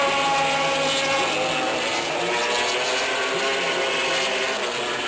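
Several 800cc four-stroke MotoGP motorcycle engines running at once on the circuit, their pitches sliding up and down as they pass.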